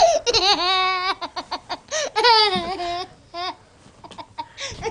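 A toddler laughing hard: three long, high-pitched laughs with short, quick laughs between them.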